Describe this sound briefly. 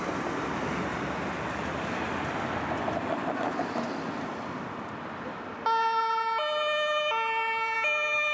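Traffic noise.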